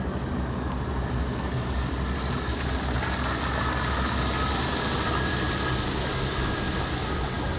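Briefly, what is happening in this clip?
A boat running on open water: a steady low drone with rushing water and wind hiss.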